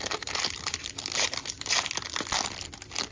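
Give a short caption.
Wrapper of a 2022 Topps Series 2 baseball card fat pack crinkling and tearing as it is ripped open.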